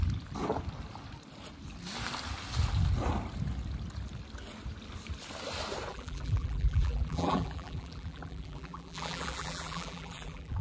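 Catfish thrashing and splashing at the pond surface in a feeding frenzy as pellet feed is thrown onto the water. The splashing comes in uneven surges a second or two apart.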